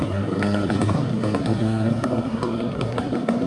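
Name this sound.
car engine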